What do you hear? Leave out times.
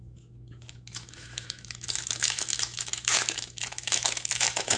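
A foil Magic: The Gathering booster pack wrapper being torn open and crinkled by hand.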